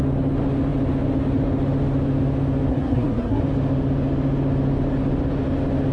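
Ski boat's engine running at a steady pitch while towing a water skier, a constant low drone under the rush of water and wind at the stern.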